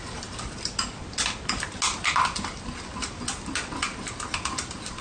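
Sourdough starter being stirred briskly in a glass bowl to whip air into it: faint, irregular light clicks of the utensil against the glass, several a second.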